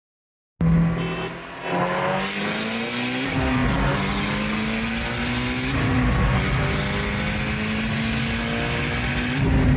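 Car engine accelerating hard through the gears, heard from inside the cabin with road noise. The pitch climbs and drops back at each gear change, about two and a half, six and nine and a half seconds in.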